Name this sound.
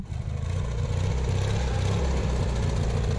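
lawn tractor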